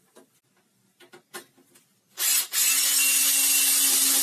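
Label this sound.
cordless drill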